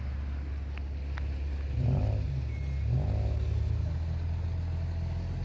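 Road traffic: vehicles running past with a steady low rumble, and two light clicks about a second in.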